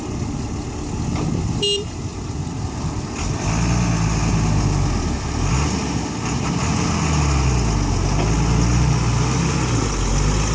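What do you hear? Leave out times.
Diesel engine of a loaded Isuzu six-wheel dump truck running and revving.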